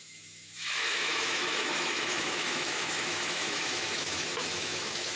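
Wet blended nut-and-spice paste hitting hot oil and caramelised onions in a frying pan, a steady sizzle that starts about half a second in and cuts off suddenly near the end.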